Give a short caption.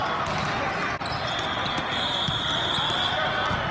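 Volleyball rally in a large, echoing hall: sharp smacks of the ball being struck, over a steady din of players' voices from the surrounding courts.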